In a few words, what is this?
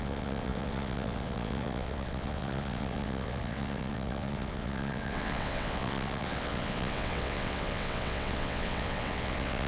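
tram bus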